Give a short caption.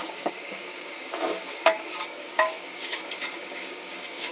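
Tap water running into a sink and into a steel fuel tank, with scattered knocks and clicks as the tank is handled.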